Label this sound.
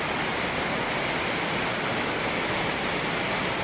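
rain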